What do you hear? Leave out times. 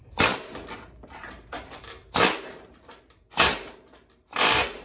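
Pneumatic hand tool on an air hose, triggered in short bursts against the steel of a rusty, cut-out car rocker panel: about six bursts.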